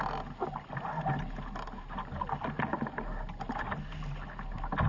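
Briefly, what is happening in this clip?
Water splashing and slapping against the hull of a Laser sailing dinghy under way, coming in irregular surges, some sharper than others.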